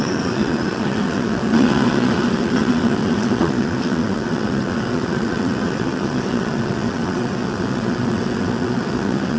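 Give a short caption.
Daejeon Metro Line 1 subway train running, heard from inside the car: a steady rumble of wheels and motors with a constant low hum.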